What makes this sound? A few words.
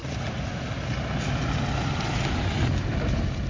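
motor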